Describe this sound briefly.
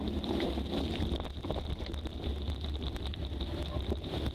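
Wind buffeting the microphone as a bicycle rides fast down a dirt forest trail, with the steady crunch and frequent small rattles and knocks of the bike over the rough ground.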